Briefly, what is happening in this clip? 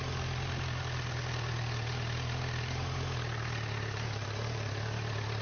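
A vehicle engine running steadily, a low drone that stays at one pitch, with the rumble of tyres on a dirt track over it.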